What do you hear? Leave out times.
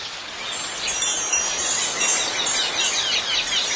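Wind chimes tinkling continuously over a steady background hiss.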